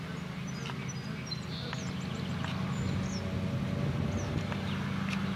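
A horse walking on soft arena dirt, its hoofbeats faint against a steady low hum, with songbirds chirping repeatedly.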